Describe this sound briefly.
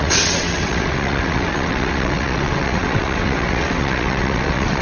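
Steady low diesel rumble of a fire engine running at the scene.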